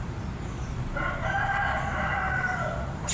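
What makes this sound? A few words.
rooster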